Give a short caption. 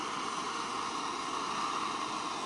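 Gas torch flame hissing steadily as it heats a steel piece held in a vise.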